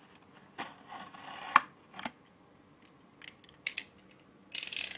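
Utility knife blade cutting into a cardboard oil filter box: a scraping slice about half a second in that ends in a sharp snap, a few separate clicks, and a second short slice near the end.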